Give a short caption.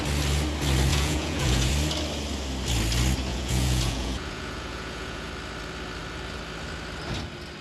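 Tractor diesel engines under heavy load, revving up and down over and over as they pull a bogged trolley out.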